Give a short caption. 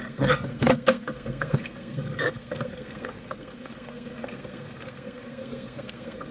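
Wind and rushing water around a sailboat under sail, with irregular knocks and rattles of deck gear as the crew handle it.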